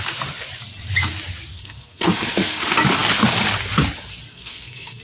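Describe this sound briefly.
Scattered sharp knocks and a brief rustle as a long-handled oil palm harvesting chisel on a metal pole is worked up among the palm fronds, over a steady high insect drone.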